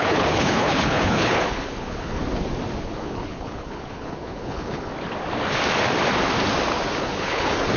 At the beach, Windy, Sound of the waves
Zoom H6+Rode NT4
Magong City, 201縣道